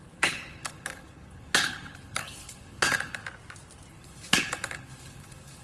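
A plastic felling wedge being struck four times, about once every second and a half, each hard blow followed by a couple of fainter knocks. The wedge is being driven into the back cut of a dead ash tree to tip it over.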